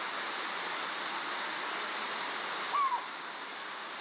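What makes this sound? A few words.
owl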